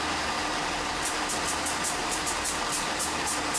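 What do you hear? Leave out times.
Railway locomotive standing with its engine idling, a steady hum.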